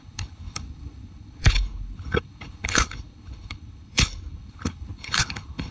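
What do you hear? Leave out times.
Hard plastic clicks and taps from handling a toy bow-style foam dart launcher and pushing a foam dart into its barrel: about a dozen separate sharp clicks.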